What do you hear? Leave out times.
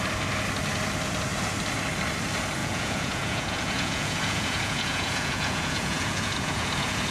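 Claas Lexion 8700 combine harvesting corn alongside a grain-cart tractor.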